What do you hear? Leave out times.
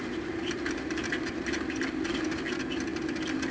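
Race truck's engine at racing speed, its note climbing and falling again and again as the driver accelerates and lifts off.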